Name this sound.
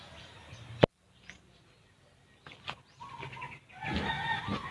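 rooster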